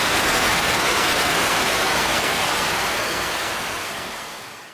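Television static: a steady, even hiss of white noise that slowly fades and then dies away about four and a half seconds in.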